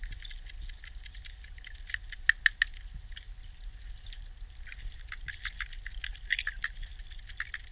Meramec River, Ballwin, Missouri, USA - Meramec River Hydrophone
Hydrophone recording of Meramec River while floating in river
Saint Louis County, Missouri, United States, 22 August 2021